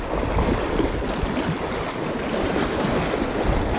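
Sea waves washing along the shore, with wind noise on the microphone.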